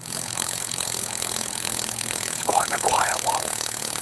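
Freehub of a Shimano Dura-Ace C40 rear wheel buzzing steadily as the wheel coasts, its ratchet clicking in a dense, even whirr.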